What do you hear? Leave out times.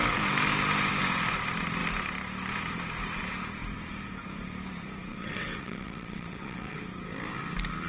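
Motocross bike engine being ridden hard, the revs rising and falling again and again through the gears and corners.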